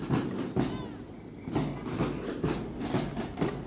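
Marching drum band of children's snare drums and a bass drum beating a quick, steady rhythm, thinning briefly about a second in.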